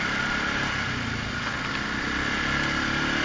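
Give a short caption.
ATV engine running steadily, heard from on board the moving quad.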